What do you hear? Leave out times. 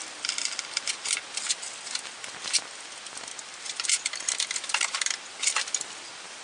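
Light clicks, rattles and crinkling from hands fitting parts on a small CNC router, including its clear corrugated dust-extraction hose.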